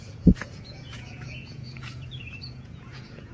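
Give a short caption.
Village chickens.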